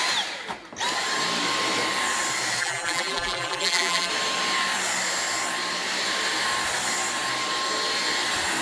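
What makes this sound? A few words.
vacuum cleaner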